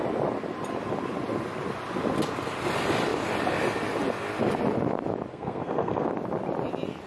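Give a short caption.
Motorcycle ride through street traffic.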